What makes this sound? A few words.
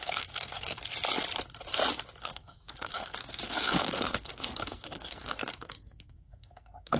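card pack wrapper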